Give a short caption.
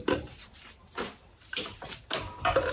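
Irregular clicks, clinks and knocks of hands and a hand tool working among the wiring and metal parts of a car's engine bay.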